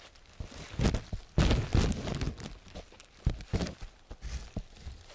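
Footsteps and rustling on a leaf-littered forest trail, with irregular thumps of handling noise from a camera carried while walking; the loudest bumps come about one and a half seconds in.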